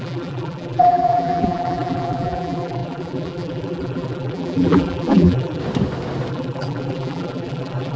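Inside a car in the rain: a steady hiss of rain with a low hum under it. About half a second in, a single chime tone starts sharply and fades over about two seconds. A sharp knock comes around four and a half seconds in, followed by a short rattle.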